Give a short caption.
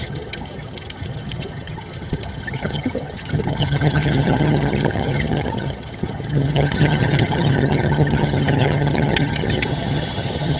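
Scuba diver breathing through a regulator underwater.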